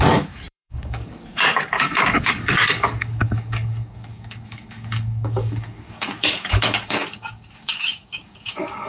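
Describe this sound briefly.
Scattered metallic clinks, taps and rattles of a wrench and small bolts and brackets being handled and fitted at a truck's transmission pan, in short irregular clusters.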